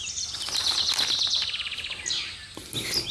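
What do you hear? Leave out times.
Night-time outdoor ambience.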